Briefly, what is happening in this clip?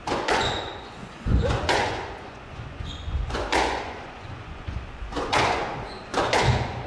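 Squash rally.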